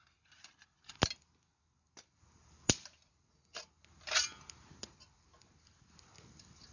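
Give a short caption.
Wood campfire popping and snapping.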